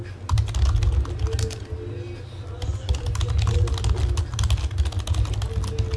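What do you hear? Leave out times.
Typing on a computer keyboard.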